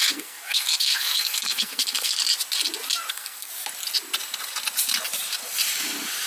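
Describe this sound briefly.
Month-old kittens mewing in short, high cries, on and off.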